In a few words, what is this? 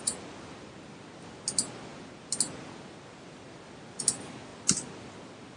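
computer clicks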